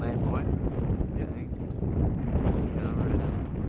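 Wind buffeting the microphone, a steady low rumble, with a few brief snatches of voices.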